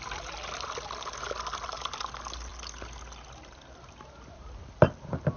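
Coconut milk and soaked grated coconut pouring from a bowl into a plastic sieve, splashing and trickling through the mesh, tailing off after about three and a half seconds. About five seconds in comes a sharp knock, the loudest sound here, followed by a few quicker knocks.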